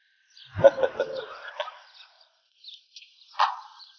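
Outdoor ambience of small birds chirping and twittering. About a second in there is a louder sudden sound, and another short one comes past three seconds in.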